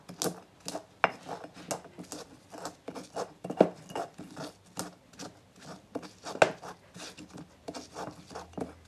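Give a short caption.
Stone pestle grinding and crushing allspice berries, onion and salt in a volcanic-stone molcajete.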